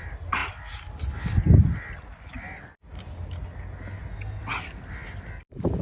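Animal calls repeating over a steady low rumble, with a loud low thump about one and a half seconds in.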